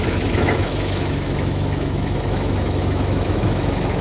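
Forklift engine idling with a steady low drone.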